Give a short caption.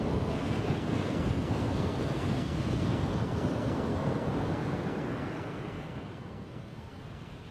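Big ocean waves crashing on the shore, the surf swelling and ebbing in long surges.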